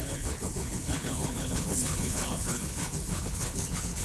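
Passenger excursion train running, a steady rumble and rattle heard from aboard a moving car.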